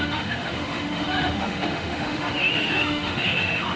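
Heavy mining machinery, a large hydraulic excavator and haul truck, running with a steady engine hum, with people talking in the background.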